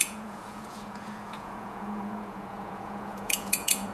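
Short clusters of sharp clicks, once at the start and again near the end, as car-battery test leads are touched to an automatic transmission solenoid and its valve moves. A solenoid that clicks when it is energized is working; a broken one makes no sound.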